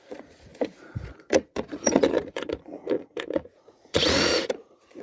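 Clicks, knocks and clatter of hand tools and the vacuum cleaner's plastic housing being handled during dismantling, with a short harsh rasping burst about four seconds in.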